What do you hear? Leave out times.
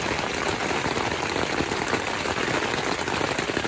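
Heavy rain pelting the fly of a backpacking tent, heard from inside as a dense, steady patter of drops.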